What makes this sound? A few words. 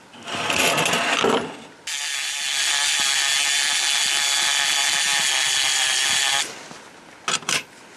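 rotary tool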